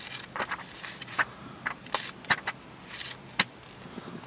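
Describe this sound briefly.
Pages of a paperback owner's manual being flipped through by hand: irregular paper flicks and rustles.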